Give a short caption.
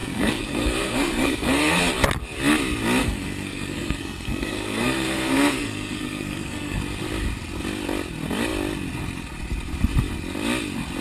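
Dirt bike engine revving up and falling back again and again as the bike is ridden along a rough trail, with occasional knocks and clatter from the bike.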